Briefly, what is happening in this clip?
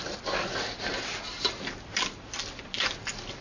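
Bread dough being kneaded by hand in a metal bowl.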